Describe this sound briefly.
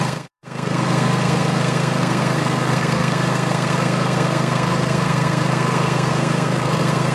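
Steady running of the Neffco bowl centrifuge and a small engine-driven water pump, with water feeding through the bowl. The sound is louder.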